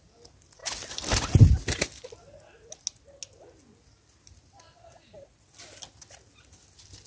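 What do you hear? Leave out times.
Birds feeding on a wooden stump: scattered soft pecking taps.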